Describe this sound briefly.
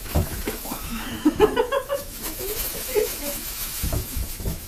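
Scattered light clicks and knocks of tableware at a dining table, with faint voices in the background.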